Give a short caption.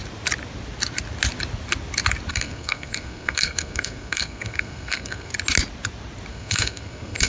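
Small, sharp metallic clicks and ticks at irregular intervals from a pick wire lifting the levers of an Abus 425/45 four-lever padlock, held under moderate tension by a turning tool.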